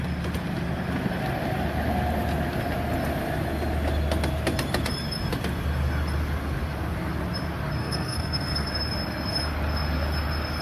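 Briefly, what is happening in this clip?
A 1/8-scale ride-on miniature train running along its track with a low, steady rumble of wheels.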